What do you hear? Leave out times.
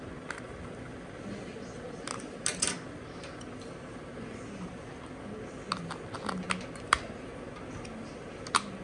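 Small screwdriver clicking and scraping in the underside of a plush toy dog while it is handled: a scatter of sharp ticks and clicks over a steady low hum.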